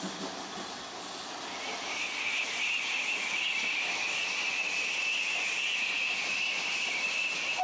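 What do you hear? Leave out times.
Steam locomotive working.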